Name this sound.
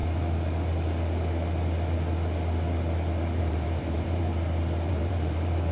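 machine hum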